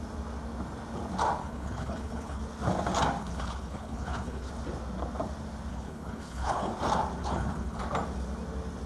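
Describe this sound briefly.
Heavy diesel engines of excavators at work, running steadily with a constant low hum. About a dozen sharp clanks and knocks come at irregular intervals, as buckets swing and dump earth and rock into a steel dump-truck bed.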